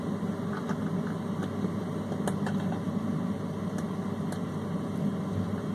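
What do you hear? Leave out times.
Steady low hum.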